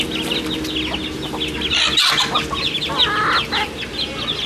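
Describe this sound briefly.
Chickens foraging in a flock: hens clucking with short squawks.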